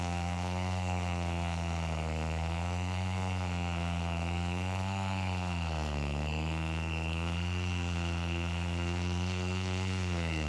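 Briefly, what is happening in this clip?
Stihl chainsaw running at high revs while cutting through a log.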